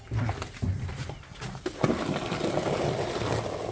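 Fresh cow's milk poured from a bucket into a plastic pail, a steady splashing rush that starts suddenly about two seconds in. Before it come low, indistinct sounds.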